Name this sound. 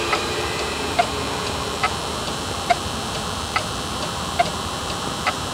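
clock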